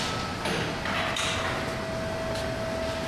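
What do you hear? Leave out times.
Workshop noise.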